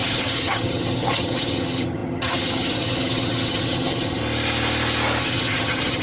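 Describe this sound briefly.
Compressed air hissing from an air-hose blow gun as it blasts dust out of a backhoe's cylindrical air filter element.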